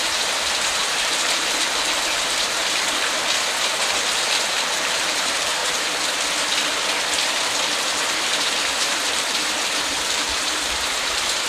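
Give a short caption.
Steady rain falling, an even hiss of many fine drops.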